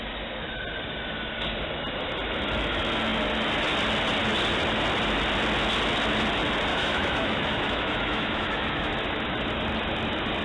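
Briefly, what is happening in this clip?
Metro train running past the platform at close range.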